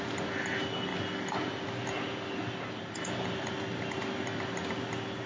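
Steady room hum and hiss of a desk recording setup, with many small, sharp computer mouse and keyboard clicks in quick clusters, the busiest just before the middle.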